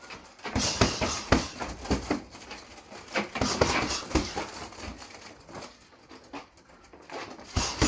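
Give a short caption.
Boxing-gloved punches landing on a hanging heavy punching bag in repeated flurries, with hard breathing between them.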